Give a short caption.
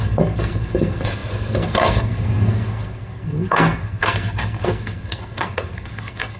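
Cardboard packaging being handled: a molded insert tray lifted and slid out of its box, with rubbing and scraping and several short knocks.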